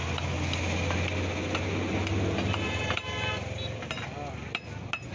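Meat cleaver chopping beef on a wooden log chopping block: sharp knocks, roughly every half second at first, then sparser. Under them runs a steady low engine and traffic rumble, which fades about four seconds in.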